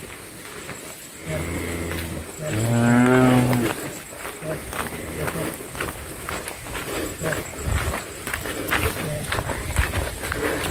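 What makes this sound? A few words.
cow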